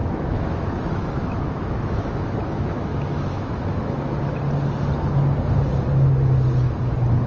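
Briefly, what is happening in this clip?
Fast river current rushing and rippling past, with wind buffeting the microphone.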